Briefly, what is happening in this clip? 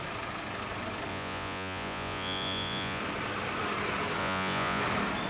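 Jet engine noise from a Garuda Indonesia Boeing 737-800 climbing out.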